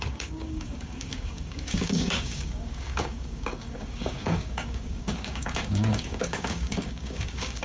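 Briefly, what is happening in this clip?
Plastic housing of a laser printer toner cartridge being pried apart with a screwdriver: scattered small clicks and creaks of plastic.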